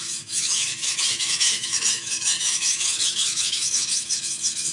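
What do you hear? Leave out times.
Steel knife edge stroked repeatedly across a soaked 700-grit whetstone: a continuous gritty scraping that swells and fades with each stroke, with brief breaks a couple of times. This is the burr-forming stage of sharpening on the medium-grit stone.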